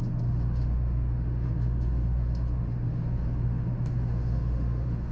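JR West 500 series Shinkansen running at speed, heard from inside a passenger car: a steady low rumble of wheels on rail with faint light ticks above it.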